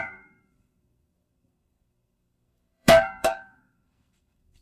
Raw audio I used for a Ren-Faire anvil sound. (In the final version, I dropped the pitch.)